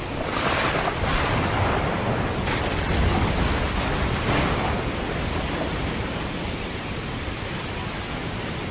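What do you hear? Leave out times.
Heavy rain falling in a steady, dense rush, broken by several short cracks of thunder.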